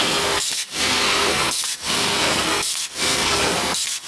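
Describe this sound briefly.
CW-800ZD die-cut handle plastic bag making machine running.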